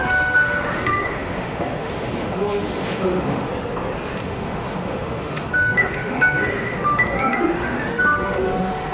Stare Miasto, Kraków, Polska - An offer he can't refuse
Small tune boxes at a Cracow souvenir stand.
Krakow, Poland, 27 June 2014, ~13:00